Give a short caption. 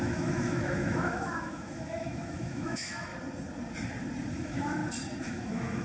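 Indistinct voices of people around the exhibit over a steady low rumble, with a few short sharp clicks.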